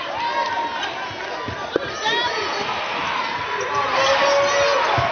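Basketball dribbled on a hardwood court, a few bounces near the end, with a sharp knock about one and a half seconds in. Arena crowd noise and voices calling out run throughout.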